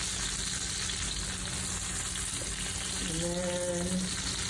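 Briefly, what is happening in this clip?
Bone-in ribeye steak searing in a cast iron pan in hot oil and foaming butter, with garlic and thyme: a steady, dense sizzle that holds level throughout.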